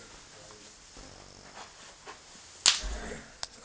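A single loud, sharp smack about three seconds in, followed by a brief low rumble and a couple of lighter clicks near the end, over quiet room noise.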